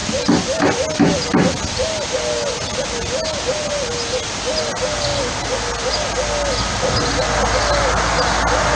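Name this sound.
hooting call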